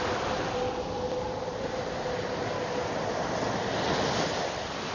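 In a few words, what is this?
ocean waves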